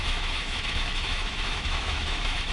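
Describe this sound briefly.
Heavy wind rush on a helmet-mounted camera at highway speed, with a motorcycle engine running underneath.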